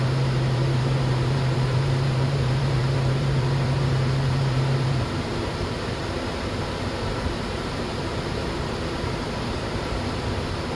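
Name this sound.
hum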